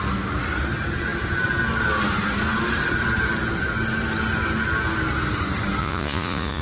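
Twisted Hobbies Crack Laser foam indoor 3D plane flying: its small electric motor and propeller whine steadily, the pitch wavering up and down as the throttle changes.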